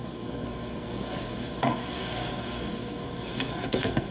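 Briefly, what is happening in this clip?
Light handling noises.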